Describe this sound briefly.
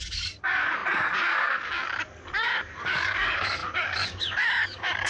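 Hyacinth macaws calling with harsh, grating squawks.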